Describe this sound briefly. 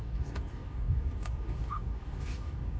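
Freightliner semi-truck's diesel engine running at low speed, heard from inside the cab as a steady low rumble.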